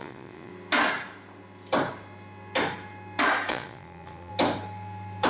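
Hammer blows on a car's steel front suspension parts, about seven sharp metallic strikes spaced roughly a second apart, over a steady low machine hum.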